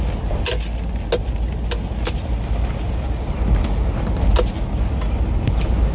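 Car rolling slowly along an unpaved gravel road, heard from inside the cabin: a steady low rumble with scattered sharp clicks and crackles from stones under the tyres.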